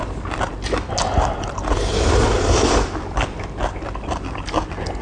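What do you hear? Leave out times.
Close-up eating sounds of ramyeon noodles and kimchi: irregular crunching bites and chewing, with several louder noisy bursts scattered through.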